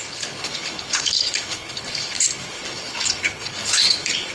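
Wet squelching of warm, stretchy mozzarella curd being squeezed by hand to press the water out, in irregular short squishes.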